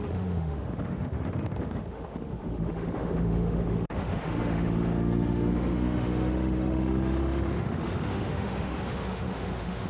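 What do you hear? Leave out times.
Air-cooled VW Beetle flat-four engine in a Class 11 race car, heard from inside the cabin while driving at low speed.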